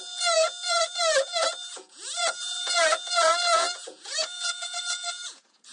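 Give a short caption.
Oscillating multi-tool buzzing as it cuts away excess cured Bondo body filler on a fiberglass hood.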